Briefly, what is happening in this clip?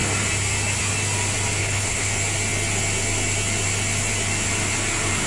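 Bosch WAE20462TR front-loading washing machine running in its final spin stage: a steady low hum over an even hiss, with no change in pitch.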